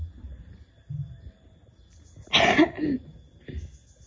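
A loud cough about two and a half seconds in, followed at once by a shorter second burst.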